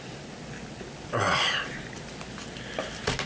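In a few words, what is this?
throat noise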